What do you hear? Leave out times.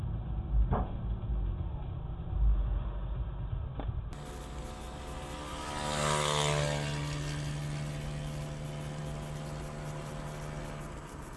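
Car engine and road rumble picked up inside a car by a dashcam.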